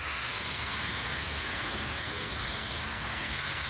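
Hose-fed HVLP paint spray gun spraying, a steady hiss of air and atomised coating. A faint low hum comes in near the end.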